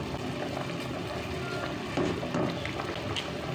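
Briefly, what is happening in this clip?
Beef and bone soup boiling in a metal pot, a steady bubbling hiss, with a few short knocks of a metal spoon against the pot as it stirs.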